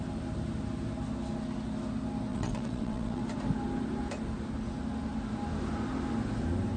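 A steady mechanical hum, with three short sharp clicks about two and a half, three and a half and four and a half seconds in.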